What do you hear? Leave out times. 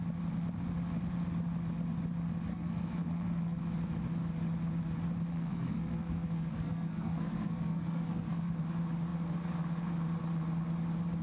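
Blade 350 QX quadcopter's four electric motors and propellers humming steadily in flight, loud and close.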